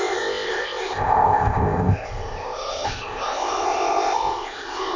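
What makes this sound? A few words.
RC nitro engine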